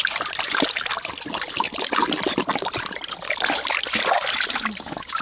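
Water splashing and sloshing in a stainless steel basin as hands rub and turn whole raw chickens to wash them, a run of irregular wet splashes.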